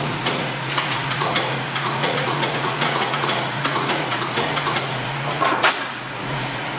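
Steady low hum of a hydraulic pump running while the Zacklift FIFTHWHEELER's hydraulic valves are worked, with light metal clicks throughout and a louder clank about six seconds in.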